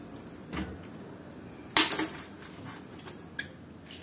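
Metal tools clinking as an adjustable wrench is lifted off a cassette lockring remover: a sharp double clink about two seconds in, with a faint knock before it and a couple of light ticks after.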